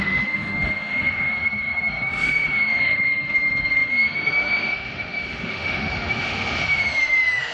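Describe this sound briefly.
Boeing 747 air tanker's jet engines making a low pass.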